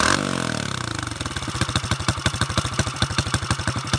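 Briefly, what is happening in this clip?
Honda Super Cub with a bored-up 122cc single-cylinder four-stroke engine and trumpet-tip muffler, running on its stand.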